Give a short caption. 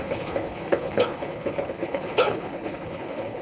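Metal spoon stirring and scraping in a steel pot on a gas stove.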